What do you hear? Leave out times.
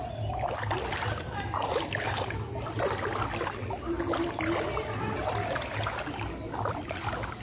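Footsteps wading through shin-deep floodwater: repeated sloshing splashes at a walking pace.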